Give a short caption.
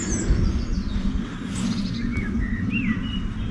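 Small birds singing.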